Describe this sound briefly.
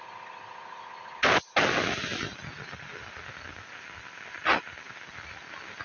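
Compressed-air paint spray gun hissing as top coat is sprayed onto a truck cab roof, with several short, louder blasts of air as the trigger is pulled.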